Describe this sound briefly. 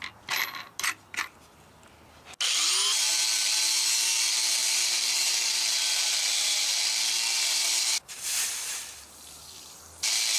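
Angle grinder running in long steady spells, a held whine that slowly sinks in pitch, cutting into a steel bar with a thin cutoff wheel.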